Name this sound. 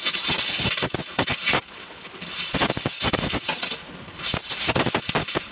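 welding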